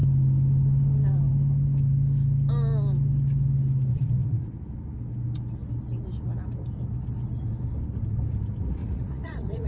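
Pickup truck driving, heard inside the cab: a steady low engine drone with road rumble. The drone drops off abruptly about halfway through, leaving a quieter rumble. A brief hum of a voice comes in about two and a half seconds in.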